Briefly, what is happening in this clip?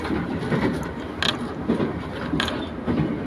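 A JR Hokkaido local diesel railcar running at speed, heard from inside the passenger cabin: a steady rumble of wheels and engine with irregular clacks as the wheels pass over rail joints.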